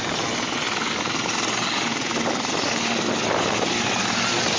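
Helicopter rotor and turbine engines running at high power as it lifts off, a dense rush of rotor noise that grows steadily louder.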